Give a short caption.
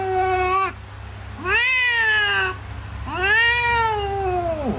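Domestic cat meowing over and over.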